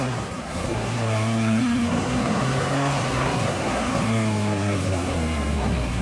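Car engine revving under load while driving off-road. Its pitch holds and then steps up and down every second or two.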